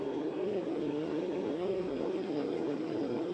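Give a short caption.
High whine of the small electric motors driving 1/14-scale RC construction machines, with a few clicks.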